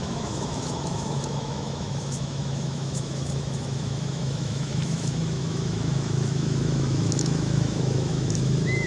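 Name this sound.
motor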